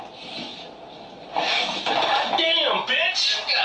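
A man laughing. The laughter starts about one and a half seconds in, after a quieter moment, and is loud.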